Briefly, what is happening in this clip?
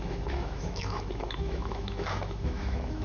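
A person chewing a mouthful of pavlova, soft meringue with cream and berries, close to the microphone, with small wet mouth clicks and smacks scattered irregularly.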